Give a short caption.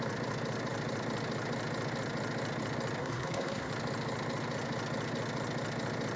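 Scania diesel engine in a Fiat truck idling steadily at an even pitch, an engine the owner calls mechanically new.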